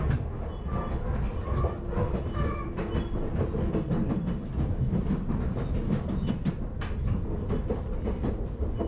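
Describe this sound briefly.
Passenger train running along the track, heard from inside the carriage: a steady rumble with repeated clicks from the rails.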